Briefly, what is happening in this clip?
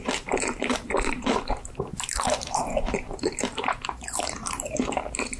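Close-miked eating sounds: spoonfuls of ice cream cake being bitten and chewed, with many sharp, wet mouth clicks and smacks.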